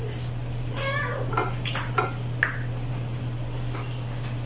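A short high-pitched call about a second in, then a few light clicks, over a steady low hum.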